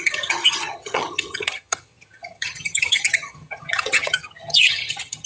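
Small caged parrots, budgerigars and lovebirds, giving scattered short chirps and clicks, with a brief lull about one and a half seconds in and a louder burst of chirping about four and a half seconds in.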